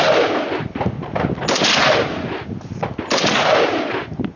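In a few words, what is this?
rifle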